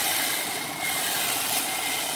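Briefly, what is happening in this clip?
Wood lathe turning a workpiece while a cutting tool shaves the spinning wood: a steady, hissing scrape of cutting, broken by several brief pauses as the tool lifts off.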